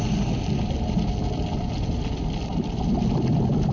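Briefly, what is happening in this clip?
Scuba diver's regulator breathing underwater: a short hiss on each inhale.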